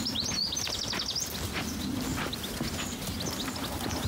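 A small songbird singing a quick trill of high repeated notes in the first second and a half, faint against the outdoor background, with scattered light taps and knocks through the rest.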